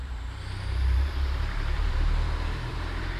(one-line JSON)
{"title": "wengen, garden", "date": "2011-05-31 19:01:00", "description": "In einem, Privatgarten an einem frühen Frühlingsmorgen. Die Vögel im Wind und der Verkehr.\nInside a private garden in the early mornig time in spring. The birds in the wind and the traffic.\nProjekt - soundmap d - topographic field recordings and social ambiences", "latitude": "49.06", "longitude": "11.17", "altitude": "563", "timezone": "Europe/Berlin"}